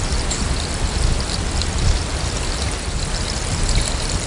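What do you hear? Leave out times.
Shallow creek water running steadily, with splashing as hands work among the stones in the water around a gold sluice box.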